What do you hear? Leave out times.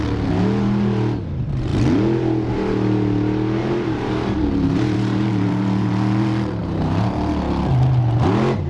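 Avenger monster truck's engine revving hard in repeated swells, its pitch rising and falling over and over, with a few stretches held at steady high revs.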